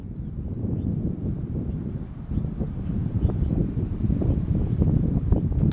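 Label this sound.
wind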